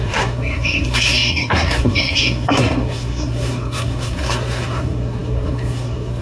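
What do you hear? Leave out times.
Paper sandwich wrapper rustling and crinkling as it is peeled open, with a few sharp knocks of things set down on a wooden cutting board.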